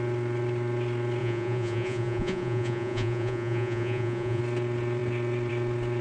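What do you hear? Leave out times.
Steady electrical hum, a low drone with a stack of higher overtones above it, with a few faint small clicks.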